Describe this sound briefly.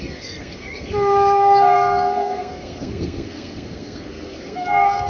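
Multi-tone air horn of a GM diesel locomotive sounding from an approaching train that is still out of sight.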